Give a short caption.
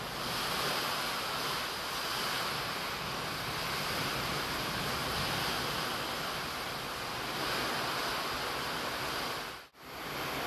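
Torrential rain with gusting wind, a steady loud rush that swells and eases.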